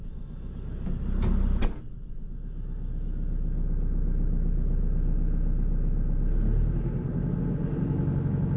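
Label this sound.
tractor engine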